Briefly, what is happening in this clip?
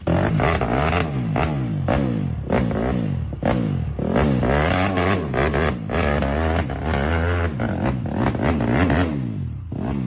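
Kawasaki KMX150 two-stroke dirt bike engine, fitted with an Athena cylinder and a full FMF exhaust, revving hard under load on a steep climb, its pitch rising and falling with constant throttle blips.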